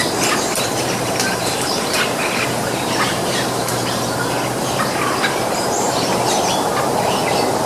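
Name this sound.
birds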